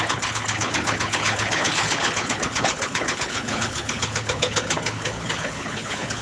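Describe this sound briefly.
Heavy diesel earthmoving machines (excavators and a crawler bulldozer) running, over the rapid, steady hammering of a hydraulic rock breaker on an excavator, with a few louder knocks standing out.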